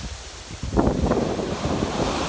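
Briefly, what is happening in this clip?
Ocean surf on a sandy beach.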